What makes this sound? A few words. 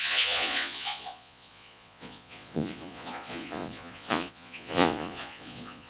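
water splashing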